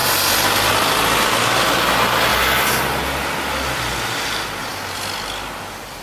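Small bus driving off, its engine loud at first and then fading steadily as it moves away.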